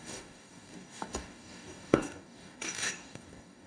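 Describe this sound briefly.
Chef's knife cutting the knobbly root skin off a celeriac and knocking down onto a cutting board. There are four separate cuts and knocks.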